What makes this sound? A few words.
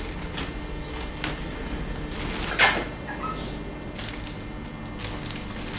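plastic bag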